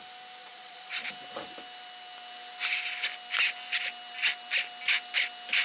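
Steering servo of a Feiyue FY06 RC truck buzzing in short bursts, a couple at first and then about three a second, as the steering is worked back and forth. The steering is struggling to turn the wheels, a binding the owner believes is in the aluminium steering parts. A faint steady whine runs underneath.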